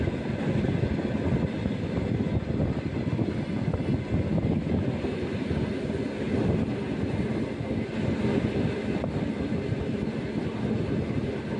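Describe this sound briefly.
ER2K electric multiple unit running at speed, heard from on board: steady running noise of wheels on rail, alongside another electric train on the next track.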